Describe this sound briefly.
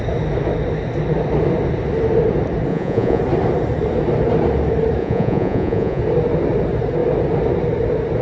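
MRT Blue Line metro train running between stations, heard from inside the carriage.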